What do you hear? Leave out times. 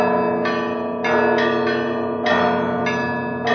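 A peal of church bells: a quick, unbroken run of strikes on bells of different pitches, their tones ringing on and overlapping.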